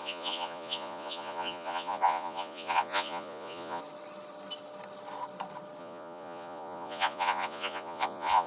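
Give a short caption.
Chrome steel sockets clicking and tapping as they are set onto a felt-lined socket holder and knock against one another.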